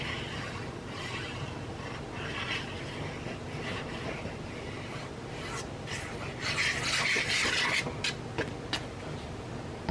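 Soft rubbing and rustling of white cardstock as liquid glue is worked along it from a squeeze bottle's tip. A louder paper rustle comes about six and a half seconds in, followed by a few light clicks.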